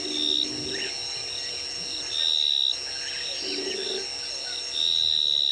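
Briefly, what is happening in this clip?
Evening bush chorus at a waterhole: insects droning steadily on high notes, with a few short, low frog calls.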